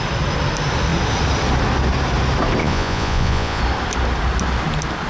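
Steady outdoor background rumble and hiss, with a few faint sharp ticks in the second half.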